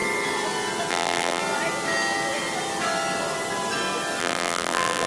University of California, Berkeley, Berkeley, CA - Campanille chimes
Noone Berkeley time.
Berkeley, CA, USA, 7 August, 12:00